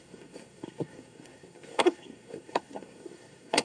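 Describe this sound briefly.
Screwdriver and hands working loose the screws of a car's ECU mount: irregular small clicks and scrapes of metal and plastic.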